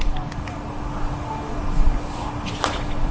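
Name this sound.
golf club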